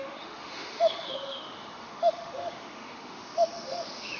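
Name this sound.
cuckoo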